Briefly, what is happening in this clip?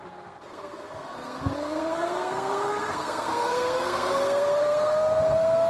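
Sur-Ron electric dirt bike, converted from belt to chain primary drive, pulling away and accelerating: its motor and drivetrain whine rises steadily in pitch, with wind noise building as speed grows.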